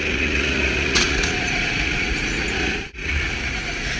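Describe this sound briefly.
Rental go-kart's 9-horsepower engine running hard through a lap, its pitch climbing again and again as it accelerates out of the corners.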